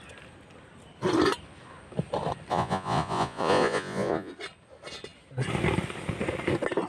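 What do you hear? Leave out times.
Knife cutting an onion and a lime on an upturned stainless-steel bowl, the blade clicking and knocking against the metal in quick, irregular strokes.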